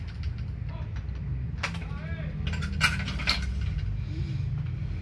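Badminton racket being strung on a stringing machine: a few sharp metallic clicks of the string clamps and tension head in the second half, and a brief squeaking rub of string drawn through the frame. A steady low hum runs underneath.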